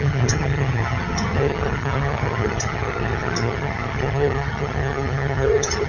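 A computer mouse clicking about six times at uneven intervals over a faint steady hum, with a low thump near the end.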